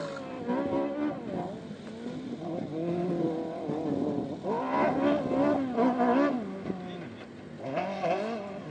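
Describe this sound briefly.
Racing buggy engines revving high, the pitch rising and falling as they accelerate, change gear and lift off.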